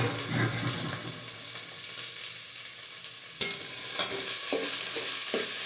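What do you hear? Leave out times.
Green chillies crackling in hot oil in an aluminium pot.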